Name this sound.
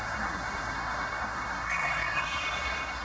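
chime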